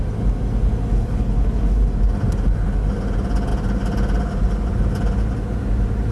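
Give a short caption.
Inside the cabin, a 2005 Dodge Grand Caravan's 3.3-litre V6 running under load over steady low rumble, its pitch shifting several times. This is the knock or rattle under load that the owner is recording, which a Chrysler dealer put down to an engine-computer software issue.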